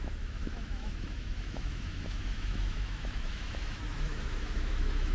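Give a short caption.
Street traffic.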